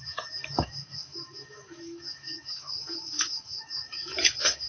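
A steady chorus of crickets chirping, with scattered clicks and taps from a meal of snails and rice being eaten at the table. The clicks come closer together near the end.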